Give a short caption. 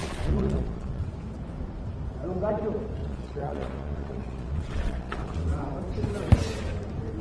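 Ringside sound of a live boxing bout: indistinct shouting from around the ring over a low rumble.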